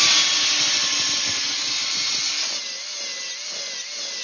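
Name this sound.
angle grinder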